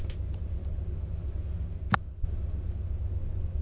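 Steady low hum and faint hiss of open microphones on a video call, with a single sharp click about two seconds in.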